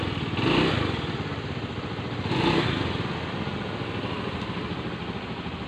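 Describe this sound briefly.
Honda Beat F1 scooter's single-cylinder four-stroke engine revving as it pulls away and fades off.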